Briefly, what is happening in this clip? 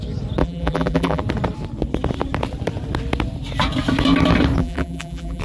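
Footsteps in grass and a run of light clicks and knocks as fishing gear is handled.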